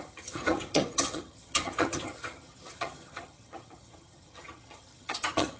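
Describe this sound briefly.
Irregular light metal clicks and taps as an ignition coil, its bracket and a washer are fiddled into place against Porsche 356/912 engine tin by gloved hands.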